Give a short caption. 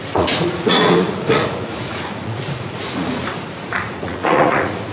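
Billiard balls clacking together in a string of separate knocks as they are gathered and set into the triangle rack on the table.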